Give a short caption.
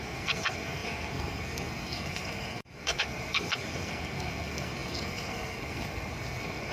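Blue-and-gold macaw giving short, sharp squawks in quick runs.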